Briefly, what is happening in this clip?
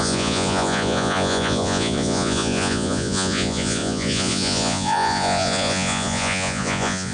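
Basset puppies eating together from a metal bowl: steady wet slurping and chewing with scattered small clicks.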